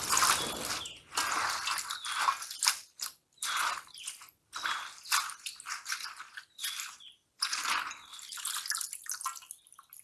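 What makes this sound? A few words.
washing vegetables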